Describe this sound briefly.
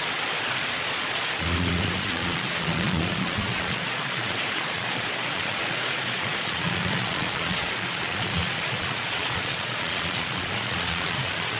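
Heavy rain pouring steadily on a roof and streaming off the eaves onto wet ground.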